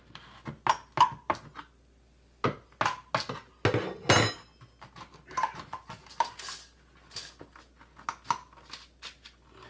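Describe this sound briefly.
Old wooden kitchen backsplash board being pried and pulled off the wall with a steel pry bar: an irregular string of knocks and clanks of metal and wood against the wall and countertop, some with a short metallic ring.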